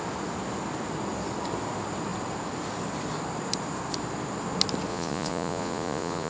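Steady high-pitched drone of insects, with a few sharp clicks around the middle.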